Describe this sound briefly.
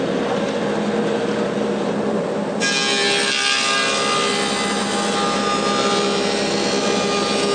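Woodmaster 725 planer running with a steady whine while its cutterhead planes a spalted apple slab.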